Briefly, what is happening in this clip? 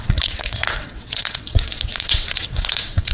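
Silicone spatula mashing and spreading softened butter in a glass bowl.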